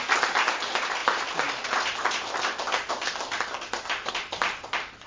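Small audience applauding with hand claps, the clapping thinning out and dying away toward the end.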